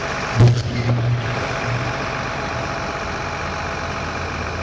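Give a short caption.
Vehicle engine idling steadily.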